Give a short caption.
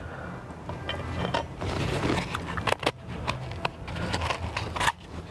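Hard plastic and metal parts being handled and fitted together by hand: irregular clicks, knocks and scrapes as a metal plate is set against a plastic radar-sensor bracket.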